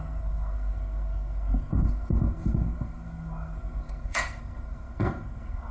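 Plastic spice shaker bottles handled over a kitchen counter: a cluster of dull knocks about one and a half seconds in, then two sharp clicks about a second apart, the first the loudest.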